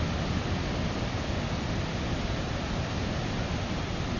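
Steady roar of Niagara's Horseshoe Falls: an even, unbroken rush of falling water, heaviest in the low end.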